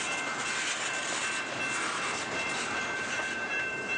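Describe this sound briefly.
Double-stack intermodal container train rolling steadily past at close range, steel wheels clacking over the rail joints, with steady high-pitched tones held throughout.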